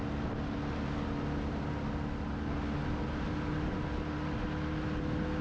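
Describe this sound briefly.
1984 Johnson 120 hp V4 two-stroke outboard driving a bass boat at speed across the water, its pitch climbing slowly and steadily as the boat picks up speed, with water rushing along the hull.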